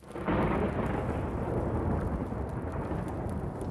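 A deep, thunder-like rumble that swells in over the first half second and then holds steady.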